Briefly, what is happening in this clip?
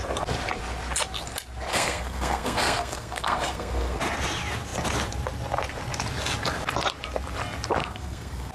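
Close-up eating sounds: crunchy bites and chewing of breaded, fried star-shaped pieces pulled off wooden skewers, with many sharp crackles and clicks throughout.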